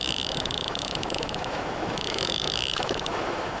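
Steady rush of fast-flowing river water, with spells of rapid clicking from a fly reel's ratchet as line is wound in on a hooked small brown trout, once at the start and again about two seconds in.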